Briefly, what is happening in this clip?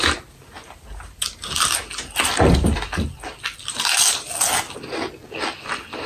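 A person chewing and crunching crunchy snack food close to a microphone, with irregular crunches.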